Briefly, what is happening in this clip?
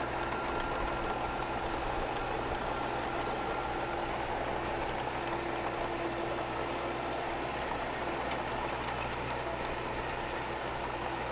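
Diesel engine of heavy earthmoving machinery running steadily.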